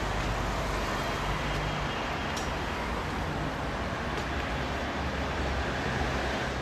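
Steady noise of city street traffic, cutting off abruptly near the end.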